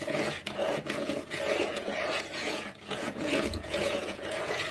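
Metal spoon stirring granulated sugar and other dry ingredients with water in a bowl, the grains rasping and scraping against the bowl in repeated strokes.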